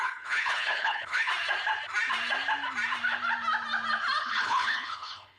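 A man and a woman laughing hard together, dying down about five seconds in, then a short last burst of laughter that cuts off suddenly.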